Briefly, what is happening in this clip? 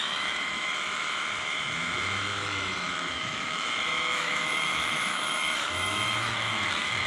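Small handheld electric tool running steadily as it works on a cow's tail: an even, high motor whine made of several tones.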